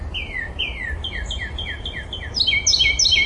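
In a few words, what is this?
bird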